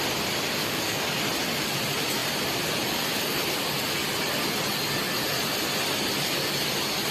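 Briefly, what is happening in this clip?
Heavy typhoon rain falling without a break, an even hiss with no pauses or single drops standing out.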